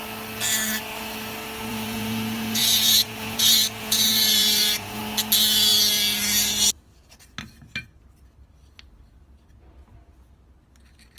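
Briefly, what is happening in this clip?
Small rotary tool with a sanding drum running, sanding a thin pine knife-handle scale.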